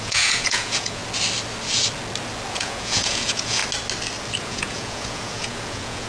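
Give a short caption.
Channel-lock pliers working a metal tube and spacebar wire held in a jig.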